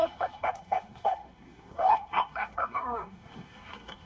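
A child's high-pitched yelps during rough play. There are about five short quick cries, then a second run of cries that rise and fall in pitch.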